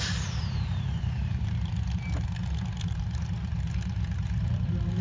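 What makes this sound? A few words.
car engine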